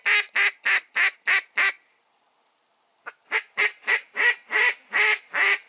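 Duck call blown by a hunter: a run of about seven quacks, then after a short pause about ten more quacks.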